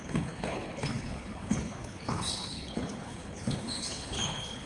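A basketball dribbled on a wooden court, bouncing steadily about three times every two seconds, each bounce echoing in a large hall.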